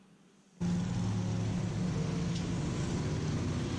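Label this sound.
motorcycle engine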